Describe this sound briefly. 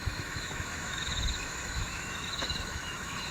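A chorus of frogs calling from the reedy water's edge.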